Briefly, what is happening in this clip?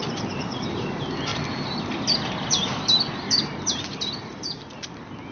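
Birds calling and chirping over a steady low background noise.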